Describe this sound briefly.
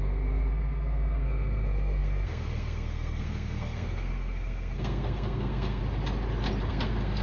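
Diesel farm machinery running: a tractor with a Trioliet vertical feed mixer and a Kubota skid steer loader.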